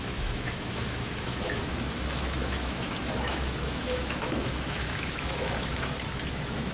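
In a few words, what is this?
frying food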